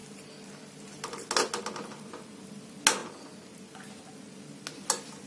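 Steel spoon clinking and scraping against a steel kadai as syrup-soaked malpuas are lifted out: a few soft clinks, one sharper clink about three seconds in, and two more near the end.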